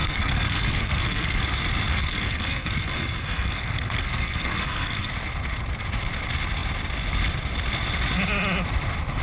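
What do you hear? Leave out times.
A land yacht rolling across a hard dry lake bed under sail.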